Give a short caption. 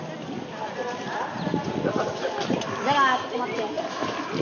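Indistinct chatter of zoo visitors.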